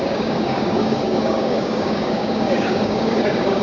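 Steady background hubbub of a busy food court: a constant hum with faint, distant chatter.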